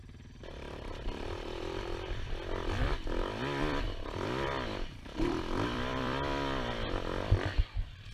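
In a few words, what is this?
dirt bike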